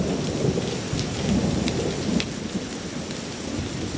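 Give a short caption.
Rain falling on water.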